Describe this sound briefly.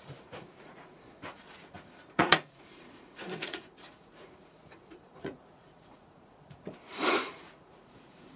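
Scattered light knocks, taps and scrapes from hands handling a sand-casting flask and tools.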